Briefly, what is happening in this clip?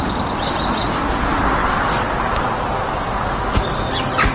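Open-air countryside ambience: a steady hiss of outdoor noise with faint bird chirps.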